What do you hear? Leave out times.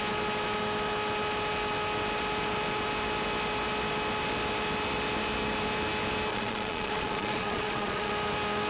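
Electric motor and propeller of a Skywalker FPV plane whining at steady cruise throttle, one even pitch throughout, under a loud steady hiss.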